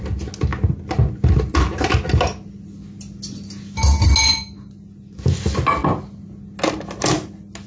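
Steel beaters of an electric hand mixer clinking and knocking against a glass bowl and the countertop as the mixer is lifted from the beaten eggs and the beaters are taken off. There is a quick run of knocks at first, and the loudest metallic clatter, ringing briefly, comes about four seconds in. A few single knocks follow.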